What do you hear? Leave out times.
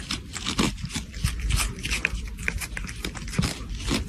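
Two cats licking a squeeze-tube cat treat: a quick, irregular run of licking clicks.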